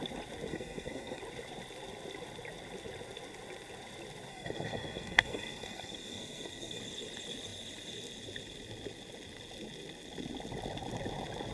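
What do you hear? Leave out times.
Muffled underwater rushing and hiss of seawater picked up by a diver's camera.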